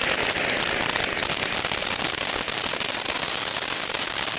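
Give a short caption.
Four small youth (category F1) firework fountains burning together.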